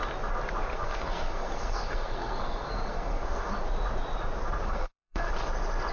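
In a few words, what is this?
wild turkey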